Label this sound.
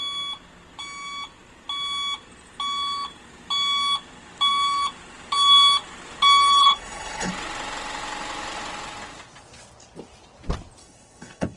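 reversing alarm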